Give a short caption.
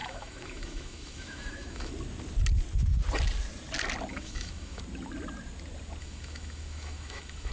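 An animal calling over and over in short repeated notes, a noise the angler could not identify.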